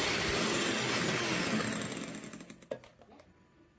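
Electric hand mixer running at high speed with its beaters in stiff whipped cream, a steady whir that fades away under three seconds in, followed by a single faint click.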